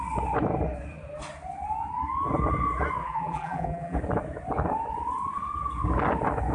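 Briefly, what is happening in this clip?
Wailing siren.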